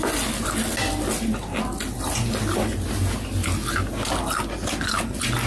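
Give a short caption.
A person chewing a mouthful of kimbap close to the microphone: soft, irregular mouth clicks and small chewing noises.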